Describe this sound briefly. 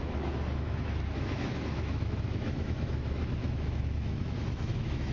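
Freight train approaching behind a lash-up of four CN diesel-electric locomotives: a steady low rumble of the engines, growing a little louder as the train nears.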